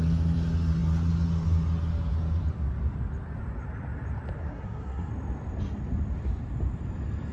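A motor vehicle's engine passing close by, a low steady hum that is loudest at the start and fades away over about three seconds as it moves off, leaving faint steady outdoor background noise.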